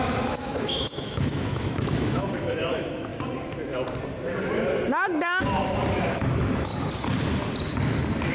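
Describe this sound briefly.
Indoor basketball game on a hardwood gym floor: a basketball bouncing and sneakers squeaking in short high chirps, with players' voices echoing around the large hall.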